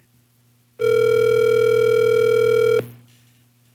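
Telephone ringback tone of an outgoing call, played through a mobile phone held up to a microphone: one steady two-second ring about a second in, the call still waiting to be answered.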